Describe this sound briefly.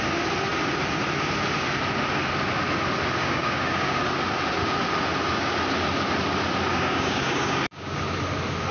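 Steady, loud machinery hum over a rushing noise.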